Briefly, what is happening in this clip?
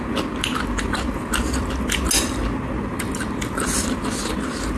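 A person eating instant ramen noodles close to the microphone.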